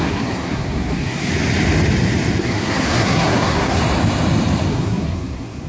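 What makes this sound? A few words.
ocean waves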